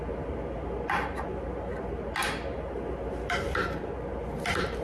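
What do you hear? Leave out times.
Chef's knife dicing summer sausage on a stone cutting board: six sharp knocks of the blade against the board, irregularly spaced, the later ones in quick pairs.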